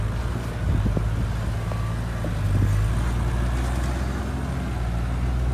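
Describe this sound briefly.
Toyota 80 Series LandCruiser engine working at varying revs as the four-wheel drive pushes through deep soft sand, its wheels spinning and throwing sand.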